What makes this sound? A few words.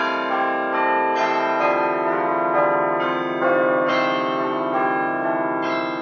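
bells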